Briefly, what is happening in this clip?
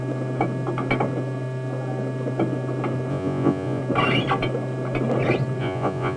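Steady hum from an old film's soundtrack.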